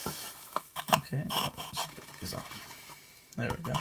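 Rustling and crinkling of shredded paper filler and a fabric drawstring bag as the bag is lifted out of a cardboard box, with scattered short clicks and scrapes.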